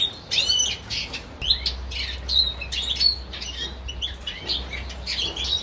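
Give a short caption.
A flock of aviary songbirds, canaries and European goldfinches, chirping and singing over one another.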